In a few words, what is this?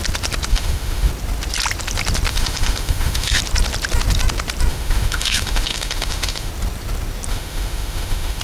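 bird bathing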